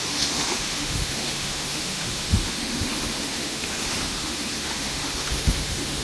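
Wind buffeting the microphone in a few low rumbling gusts over a faint steady hiss.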